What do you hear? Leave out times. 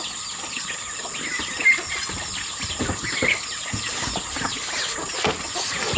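Digging in a dirt bank by hand: a digging tool's blade striking and scraping into soil, with loose earth scooped and knocked about in irregular knocks and scrapes. Hens cluck in the background, and a steady high-pitched whine runs throughout.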